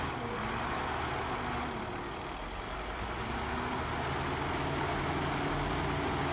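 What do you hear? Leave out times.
Heavy diesel construction machinery running continuously, with the engines revving up and falling back again and again under load.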